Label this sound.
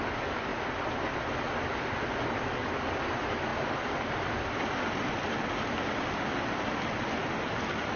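rain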